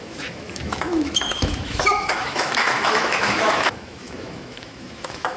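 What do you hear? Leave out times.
Table tennis rally.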